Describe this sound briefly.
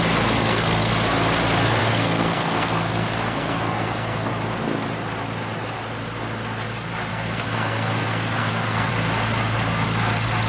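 1948 Farmall Cub's four-cylinder flathead engine running steadily under load while its belly-mounted mower chops through grass and brush.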